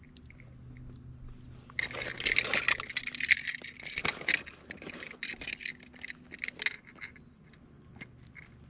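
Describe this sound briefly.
Hands handling a just-caught crappie on a kayak: repeated bursts of rustling, clicks and water splashing in three spells, over a low steady hum.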